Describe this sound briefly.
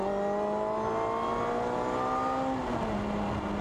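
Lotus Exige S's supercharged engine at track pace, heard from inside the cabin.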